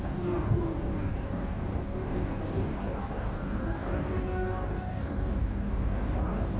Škofa Maksimiljana Držečnika, Partizanska cesta, Maribor, Slovenia - corners for one minute
one minute for this corner: Škofa Maksimiljana Držečnika and Partizanska cesta